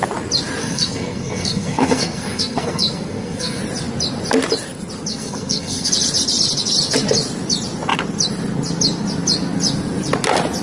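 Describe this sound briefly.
Muddy plastic toy animals being picked up and set or dropped into a container one by one.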